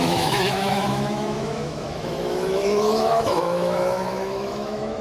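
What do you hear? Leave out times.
2014 Formula One cars' 1.6-litre turbocharged V6 engines accelerating past, several overlapping engine notes rising in pitch.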